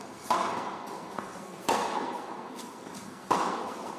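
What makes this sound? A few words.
tennis ball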